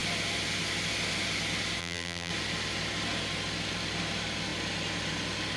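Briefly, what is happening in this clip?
Water pump running steadily while it fills a Heisler steam locomotive's water tank through a hose. A faint high whine over it slowly drops in pitch.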